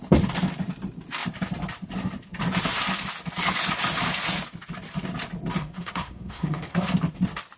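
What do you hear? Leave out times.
Handheld garment steamer in use.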